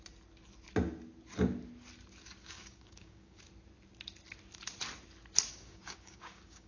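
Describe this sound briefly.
Blue glitter slime squeezed from a plastic bottle and worked by hand over a glass dish of glitter and foil beads: irregular crackling, crinkling and sticky clicks.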